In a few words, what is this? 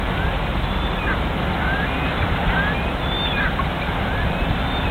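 bird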